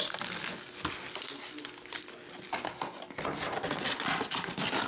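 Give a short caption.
Plastic crinkling and rustling: a trading-card hobby box's torn-off shrink wrap being crumpled, and its foil-wrapped card packs handled and stacked, in an irregular run of crackles.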